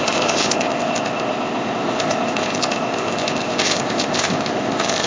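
Light, intermittent rustling and crinkling of a trading-card pack and its cards being handled, over a steady background hum.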